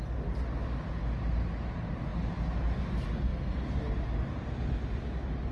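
Steady low outdoor rumble of background noise, strongest in the deep bass, with no distinct events.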